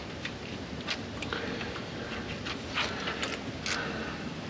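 Light, scattered clicks and taps of metal parts being handled at an open rear differential, about half a dozen in all, over a steady low background noise.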